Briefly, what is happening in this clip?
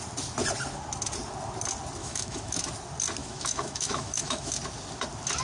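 Irregular metallic clicks and clinks of hand tools and bolts being worked at a motorcycle's shaft-drive final gear case, as its 14 mm mounting bolts are taken off.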